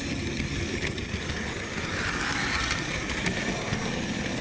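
Model railway train running along the track with the microphone riding aboard: a steady rumble of wheels and motor on the rails, with a few faint clicks and a brief swell in the running noise about halfway through.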